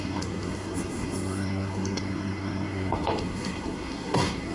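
Thick cream scraped with a spatula from a plastic tub into a glass blender jar, faint, over a steady low hum. Two sharp knocks come a little after three seconds and a little after four seconds in.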